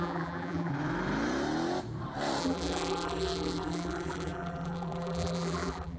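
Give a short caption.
Formula Drift cars drifting at full throttle: the engines rev up in rising sweeps, with several engine tones overlapping, over tyre noise.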